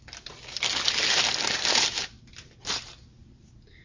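Taco Bell paper takeout bag crinkling as the crunchwrap is pulled out of it: about two seconds of continuous paper rustling, then a couple of short rustles.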